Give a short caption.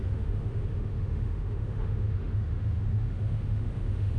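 Excavator's diesel engine running steadily and loud, heard from inside the operator's cab, with a few clunks as the machine works.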